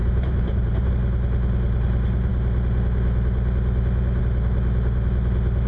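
A beam trawler's engine idling, a steady low drone with no change in speed.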